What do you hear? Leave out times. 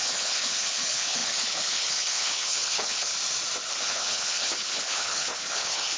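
Steam locomotive letting off steam.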